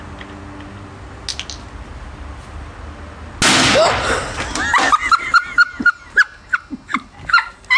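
A lemonade bottle filled with rocket fuel explodes in one very loud blast nearly three and a half seconds in, dying away over about a second. Right after comes a rapid run of sharp, high yelps, about three a second.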